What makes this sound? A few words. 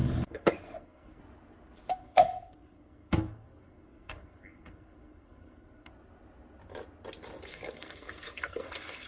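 water tap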